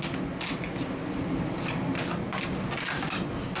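A deck of tarot cards shuffled by hand: an irregular, quick run of card snaps and slaps.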